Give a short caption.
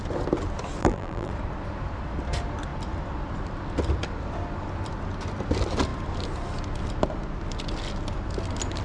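Handling noise as a trolling motor is taken out of its cardboard box and plastic wrap: scattered clicks and knocks of the shaft and mount, over a steady low rumble.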